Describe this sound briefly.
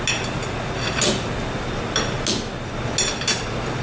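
Steel clutch plates and friction discs from a 5L40E transmission's low-reverse clutch pack clinking against each other and the metal clutch drum as they are stacked back in by hand.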